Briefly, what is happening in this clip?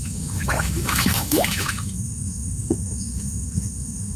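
Water trickling and splashing around a small canoe while fish are caught and a line is worked.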